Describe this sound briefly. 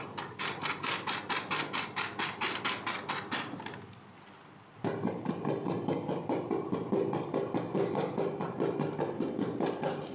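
Rapid, even fingernail tapping on the plastic packaging of a boxed doll.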